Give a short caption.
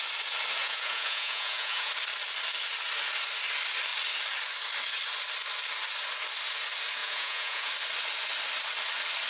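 Vegetables, fish cakes and sausage sizzling steadily in a nonstick frying pan.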